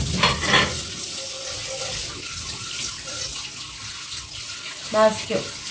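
A steady hiss, with a brief spoken word about five seconds in.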